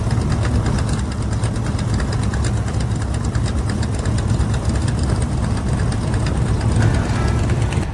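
Car engine idling steadily, with a fast, even ticking over its low running sound. The ticking stops near the end.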